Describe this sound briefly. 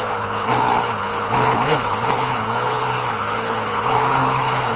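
Small off-road vehicle's engine revving up and down continually as it rides a rough dirt track, with frequent knocks and rattles from the bumps.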